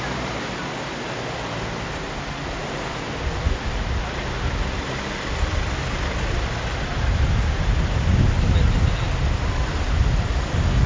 Friedrichspl., Mannheim, Deutschland - Kasimir Malewitsch walk, eight red rectangles
traffic, construction site noise Kunsthalle Mannheim
Mannheim, Germany, 31 July 2017